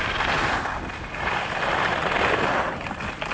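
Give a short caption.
Skis sliding and carving on groomed snow, a scraping hiss that swells again and again with the turns, over wind buffeting the GoPro's microphone.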